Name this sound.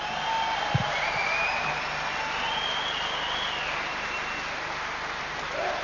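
crowd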